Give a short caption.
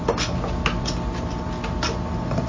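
A cat at play with a wand toy on carpet and a cardboard scratcher makes scattered light clicks and taps.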